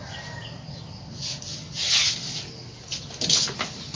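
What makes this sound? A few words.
rooster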